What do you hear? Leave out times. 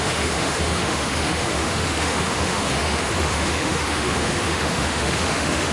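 Fast-flowing shallow stream rushing through whitewater rapids: a steady, even rush of water.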